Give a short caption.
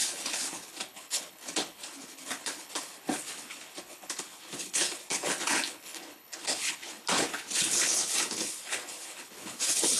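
Large cardboard box being opened by hand.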